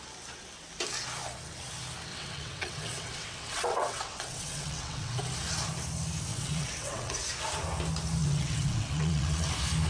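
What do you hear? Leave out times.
A spatula knocks and scrapes in a kadhai as jackfruit pieces are stirred into frying masala, with a sizzle underneath.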